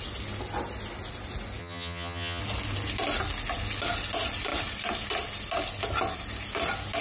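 Chopped onion and garlic sizzling in rendered pork fat in a pot. From about two and a half seconds in, a metal spoon stirs and scrapes the pot in quick strokes, about three a second, over the steady sizzle.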